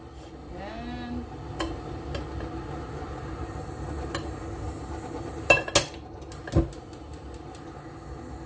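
A metal pot is set and shifted on a glass-top electric cooktop while it heats empty, giving a few sharp clicks and knocks, the loudest near the middle. A steady background hum runs throughout.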